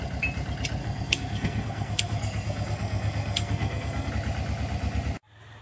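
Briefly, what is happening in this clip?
A small engine running steadily.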